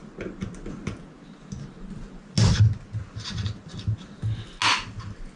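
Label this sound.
knife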